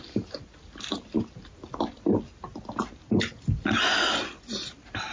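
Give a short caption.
Close mouth sounds of eating pork momo dumplings: wet chewing and lip smacks in quick, irregular clicks.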